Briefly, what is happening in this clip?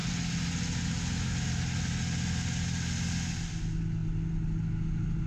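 John Deere 8650 four-wheel-drive tractor's six-cylinder diesel engine running steadily under load while it pulls a grain cart.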